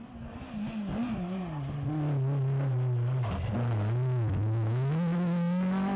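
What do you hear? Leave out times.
Renault Mégane Maxi rally car's four-cylinder engine, loud and close, its revs dropping and wavering as it slows into a hairpin. The revs stay low through the turn.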